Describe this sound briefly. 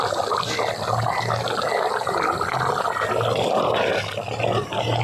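Chicken curry in coconut milk bubbling at a simmer in a clay pot: an uneven, wet bubbling.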